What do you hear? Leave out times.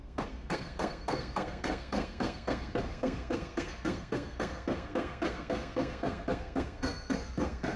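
Hammer blows on metal: a few single strikes.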